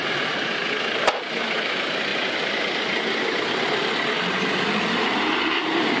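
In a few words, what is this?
jeep engine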